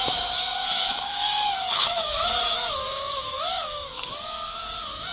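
FPV quadcopter's brushless motors whining, heard from the camera mounted on the quad itself. The pitch drops about two seconds in, then wavers up and down with the throttle. There is a sharp click about two seconds in.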